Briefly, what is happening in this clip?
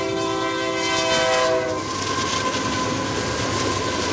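Union Pacific freight locomotive's air horn sounding a long chord as the train approaches.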